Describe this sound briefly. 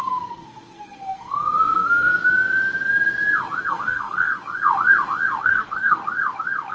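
A faint siren, sweeping slowly up and down in a wail.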